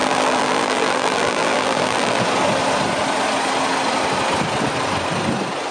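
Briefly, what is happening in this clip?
Diesel engine of a Hino Victor 500 concrete mixer truck running steadily.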